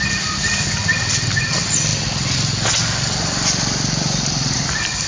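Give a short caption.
Outdoor ambience: a steady low rumble with scattered high chirps and a thin trilling call.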